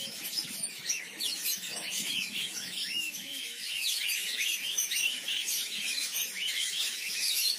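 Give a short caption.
A colony of budgerigars chattering together, a dense, unbroken stream of many overlapping short chirps.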